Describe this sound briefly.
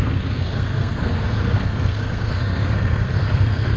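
Small boat's outboard motor running steadily at low speed, a constant low hum.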